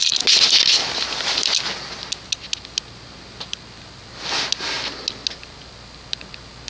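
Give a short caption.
Encon 52-inch ceiling fan built by King of Fans, switched off and coasting down, its blades still turning. Scattered light ticks and clicks throughout.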